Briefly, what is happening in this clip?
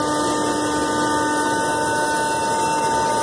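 Komo VR510 Mach 1 CNC router spindle running and cutting through a sheet: a steady whine of several held tones over a constant hum and cutting noise.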